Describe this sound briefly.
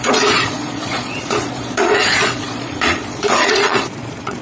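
Metal spatula stirring and scraping saucy chilli paneer in a nonstick pan, in several short bursts over a faint steady sizzle, as the fresh coriander is tossed through.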